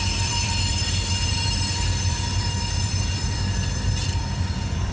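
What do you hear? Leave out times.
Freight train hauled by several diesel locomotives passing at a grade crossing, with a deep rumble throughout.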